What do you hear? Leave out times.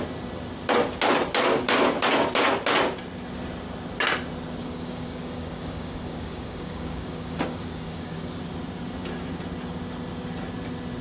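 Hammer blows on sheet steel, folding over the edge of a new patch panel.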